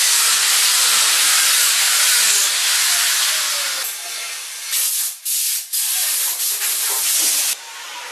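Handheld power sander running against a carved wooden car body, a steady hiss of abrasive on wood. In the second half the sound cuts in and out in short stretches, then falls away near the end.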